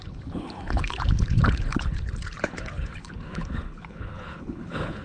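Water splashing and lapping around a large waterlogged log as it is dragged through the water by hand, with the most splashing between about a half and one and a half seconds in.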